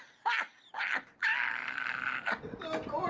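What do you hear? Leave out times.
People laughing: two short, quick bursts of laughter.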